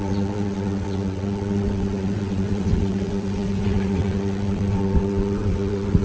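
A steady mechanical hum with a few constant tones over a low, uneven rumble.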